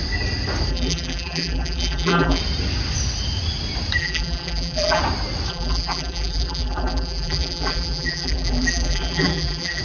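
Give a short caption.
Steady, high-pitched drone of insects.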